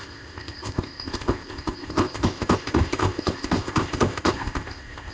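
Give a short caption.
A hand-lever hydrolastic suspension pump is worked, pumping fluid into the Mini's passenger-side hydrolastic suspension to raise the ride height.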